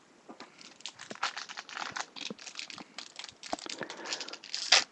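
Foil wrapper of a baseball card pack crinkling and tearing as gloved hands peel it open: faint, rapid irregular crackles that grow denser, with a louder rip near the end.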